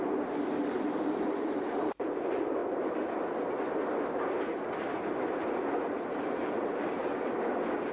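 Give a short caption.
Steam locomotive R 707, a Victorian Railways R class 4-6-4, running at speed, heard from inside the cab as a steady, loud mechanical roar.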